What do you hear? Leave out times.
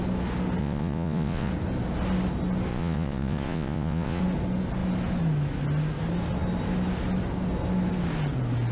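Jet ski engine running at a steady speed over a rush of wind and water.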